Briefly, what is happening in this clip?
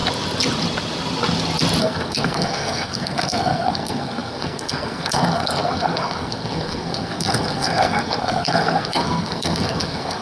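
Eating sounds from rice with egg curry: chewing, and fingers mixing rice and crumbled egg on a plate. It comes as soft, irregularly spaced wet clicks and smacks.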